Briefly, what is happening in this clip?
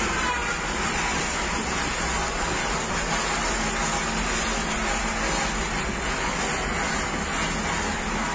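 Steady motor vehicle engine and road noise, a continuous low rumble, while driving in traffic among trucks.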